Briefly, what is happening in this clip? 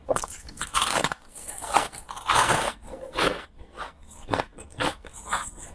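Biting into and chewing blocks of packed, granular ice, close to a clip-on microphone: a dense, continuous run of crisp crunches and crackles.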